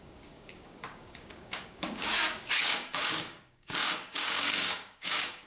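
Cordless impact driver sinking Kreg pocket-hole screws into a plywood sled fence, in about six short loud bursts that start about one and a half seconds in and stop just before the end.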